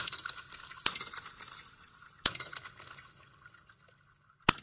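Sampled sound-design patch from the Soundiron Tbilat Drum Kontakt library being played: four sharp clicks, each trailing off into a crackling, sizzling hiss high in pitch that fades away, the last about four and a half seconds in.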